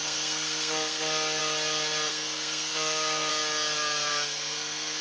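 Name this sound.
angle grinder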